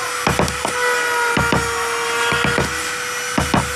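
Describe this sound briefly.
Hand carving of wood.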